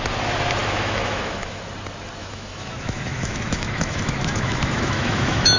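Busy street sound with crowd chatter, and a city bus engine whose low hum builds and grows louder through the second half. A brief high-pitched squeal comes near the end.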